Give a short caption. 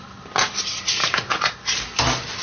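Hands handling a paper instruction booklet and a plastic toy track piece: scattered light clicks and rustles.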